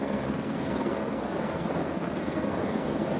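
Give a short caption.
Aérospatiale AS355F2 TwinStar helicopter, its twin Allison 250 turboshaft engines and main rotor running steadily and loudly close by, with the rotor turning.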